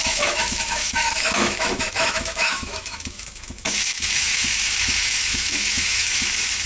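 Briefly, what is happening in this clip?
A spatula scraping and tapping on a dosa tawa as an onion dosa is loosened and turned over.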